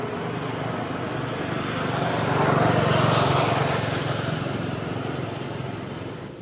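A motor vehicle passing by, growing louder to a peak about halfway through, then fading away.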